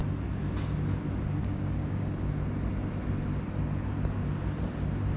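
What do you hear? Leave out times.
Steady low mechanical hum, like a motor or engine running.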